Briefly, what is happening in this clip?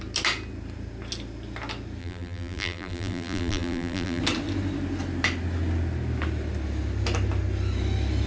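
Metal hand tool clicking and clinking against a bicycle's bottom bracket as it is worked with a wrench.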